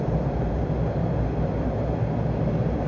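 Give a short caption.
MBTA Orange Line Hawker Siddeley 01200-series subway car running on the rails: a loud, steady rumble of motors and wheels.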